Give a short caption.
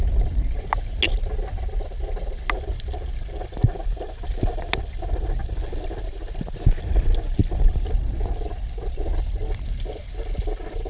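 Underwater sound of a river with a fast current: a steady low rumble and hiss of moving water, broken by a handful of sharp clicks.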